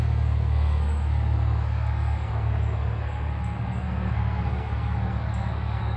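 Low, steady engine rumble of a motor vehicle, loudest near the start and slowly easing off.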